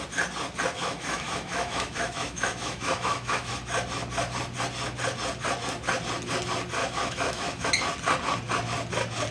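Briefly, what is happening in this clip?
Bow drill: a wooden spindle spun back and forth by a bow, grinding in a wooden hearth board to make fire by friction.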